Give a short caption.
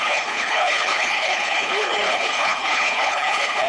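CB radio receiver on the 11-metre band giving steady static hiss, with faint garbled distant voices and whistling heterodyne tones.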